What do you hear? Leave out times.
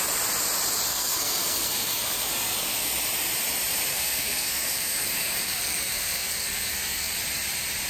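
Steady rush of falling water, an even hiss.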